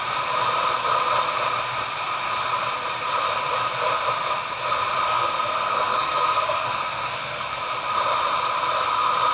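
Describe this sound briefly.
Skis sliding and scraping over groomed artificial snow on an indoor slope, a continuous rasping hiss.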